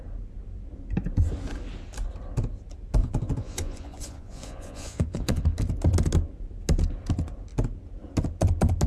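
Typing on a computer keyboard: a run of irregular key clicks, coming faster and closer together in the second half.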